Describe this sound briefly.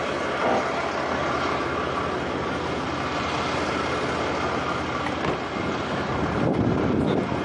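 Steady running of a nearby vehicle's engine with road traffic noise.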